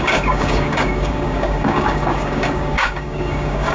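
Several sharp knocks and clicks, roughly one a second with the loudest about three seconds in, over a steady low hum.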